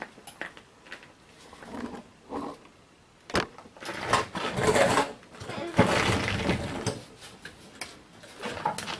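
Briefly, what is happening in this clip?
Steel transmission cooler lines clattering and scraping against the truck's frame and underbody as they are fed through by hand.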